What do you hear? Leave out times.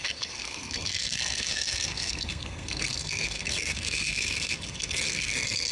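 Shallow floodwater sloshing and splashing as a bare foot stirs it over a clogged storm drain.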